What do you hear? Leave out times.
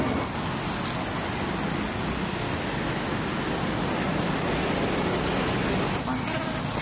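Steady high-pitched drone of insects, over a low outdoor background hiss.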